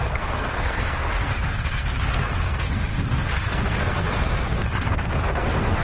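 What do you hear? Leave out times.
Wind buffeting the on-bike camera's microphone as a loud, steady low rumble while an e-mountain bike rides down a snow-covered track.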